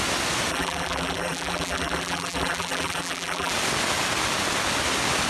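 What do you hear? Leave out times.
Steady, even rushing noise of a subway station, with no distinct events.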